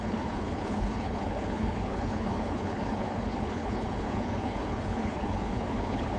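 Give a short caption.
Steady low rumble of a moving vehicle, unchanging throughout.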